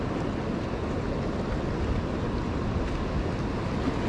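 Sea surf washing over shore rocks, a steady rushing noise, with wind buffeting the microphone.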